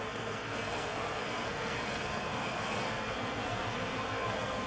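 Diesel-electric locomotive R157 running light along the track, its engine rumbling steadily and growing slightly louder as it approaches.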